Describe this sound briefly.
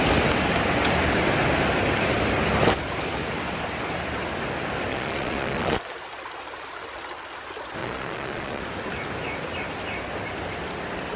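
Rushing river water, a steady noisy rush whose level jumps up or down abruptly several times.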